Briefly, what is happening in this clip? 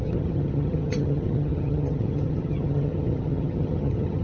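Steady low rumble of a vehicle on the move.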